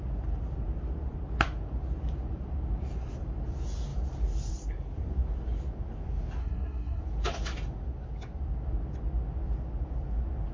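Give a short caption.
Unboxing handling noises: a few sharp clicks and a brief rustle over a steady low rumble.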